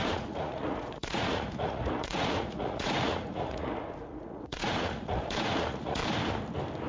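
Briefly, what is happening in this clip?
Rifle shots fired one at a time at close range, many reports in a row spliced together with sudden cuts between them.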